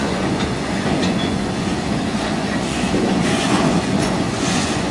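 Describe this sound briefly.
Indian Railways BCNA covered freight wagons rolling past on the track: a steady low rumble of steel wheels on rail.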